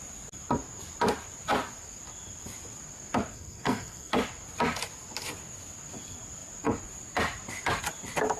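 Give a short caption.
Hammer striking solid timber beams in irregular knocks, some in quick runs and some alone, with pauses between. A steady high insect drone runs underneath.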